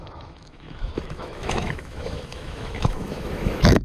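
Motorcycle crash heard from the rider's camera: a rushing scrape of the sliding rider and bike, with a hard hit at the start and several thuds during the slide, the loudest near the end.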